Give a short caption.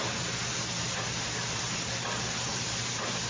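Thin zucchini slices sizzling in hot oil in a pan, a steady frying hiss.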